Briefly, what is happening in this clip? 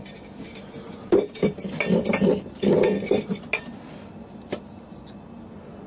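Cooking oil glugging out of a plastic bottle into a glass jar in two long pours, the pitch of the first pour rising as the jar fills.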